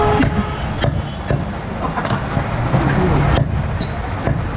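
A butcher's cleaver chopping goat meat and bone, about seven sharp, irregularly spaced strikes.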